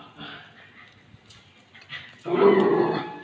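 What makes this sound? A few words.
dog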